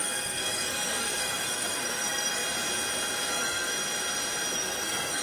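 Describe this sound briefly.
Steady whine and rush of a large military cargo aircraft's jet turbines running on the ramp, with several high steady tones over a constant roar.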